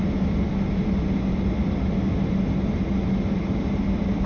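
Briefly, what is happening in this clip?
Cabin noise of a Boeing 737-800 taxiing after landing: its CFM56-7B turbofans at idle give a steady hum with a low tone.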